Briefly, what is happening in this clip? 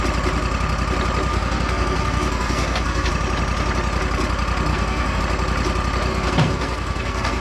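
Wood-Mizer hydraulic portable sawmill's engine running steadily.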